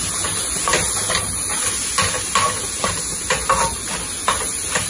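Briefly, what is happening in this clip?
Slotted metal spatula stirring and scraping a dry, crumbly chana dal and jaggery filling in a metal kadai, with irregular clicks of the spatula against the pan over a steady faint hiss.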